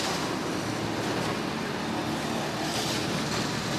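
Steady street traffic noise with a few faint swells of hiss.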